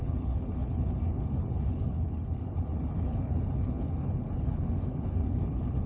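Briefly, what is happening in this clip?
Car being driven: a steady low rumble of road and engine noise.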